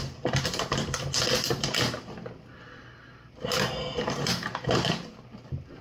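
A plastic snack bag of cheese balls being torn and pulled open by hand, its packaging crinkling and rustling in two spells with a short lull about two and a half seconds in.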